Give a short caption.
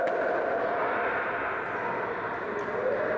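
Badminton being played in a reverberant sports hall: sharp racket-on-shuttlecock hits at scattered moments over a steady din of distant voices from the other courts.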